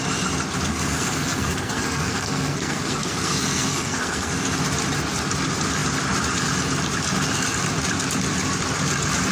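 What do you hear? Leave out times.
A model freight train running past on the track: a steady hum and the rumble of its wagon wheels rolling, with a few single clicks over rail joints.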